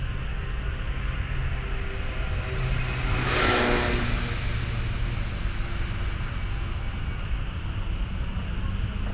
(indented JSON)
{
  "title": "北投區關渡里, Taipei City - Environmental sounds",
  "date": "2014-03-17 18:39:00",
  "description": "Traffic Sound, Environmental sounds, Birdsong, Frogs\nBinaural recordings",
  "latitude": "25.12",
  "longitude": "121.47",
  "timezone": "Asia/Taipei"
}